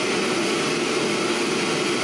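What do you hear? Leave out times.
Loud, steady roar of running forge-shop equipment, with no hammer blows.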